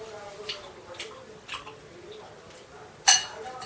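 A metal spoon clinks once against a bowl about three seconds in, with a short ring, after a few faint clicks.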